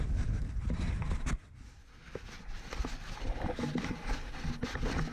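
Wind buffeting a GoPro's microphone, cutting away sharply about one and a half seconds in, then rustling, scraping and small knocks of the covered camera being handled.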